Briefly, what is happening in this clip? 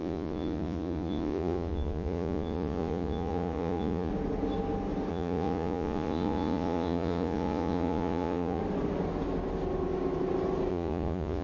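Volvo B7TL double-decker bus's 7-litre six-cylinder diesel and ZF automatic gearbox running under way, heard inside the upper deck.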